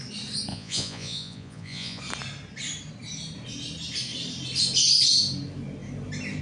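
Paintbrush bristles scrubbing dust off a laptop's opened-up circuit board and metal parts, in short, irregular scratchy strokes. The loudest stroke comes about four and a half seconds in, with a single click a little before.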